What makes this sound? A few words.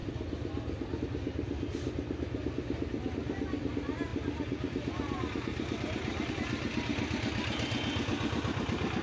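motorcycle engine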